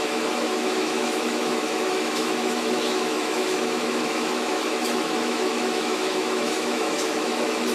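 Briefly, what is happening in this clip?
A steady mechanical hum made of several held tones.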